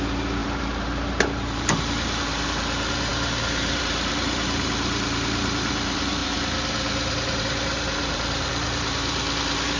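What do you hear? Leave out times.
Nissan Civilian bus's TD42 straight-six diesel engine idling steadily.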